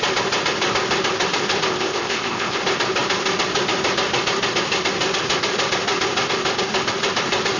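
Steam traction engine running while standing still, its exhaust chuffing fast and evenly at about five or six beats a second, with a steady tone underneath.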